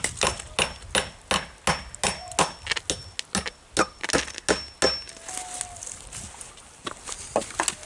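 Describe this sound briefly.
Hammer driving nails into a spruce stump to fasten sticks to a carved nest box.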